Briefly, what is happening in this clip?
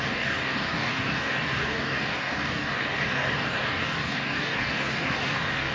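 Fire truck engine running steadily: a constant, unbroken drone with a steady hiss over it.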